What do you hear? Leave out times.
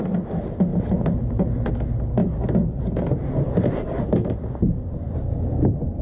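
Wind buffeting the camera microphone, with repeated knocks and bumps from a plastic sit-in kayak being handled and boarded.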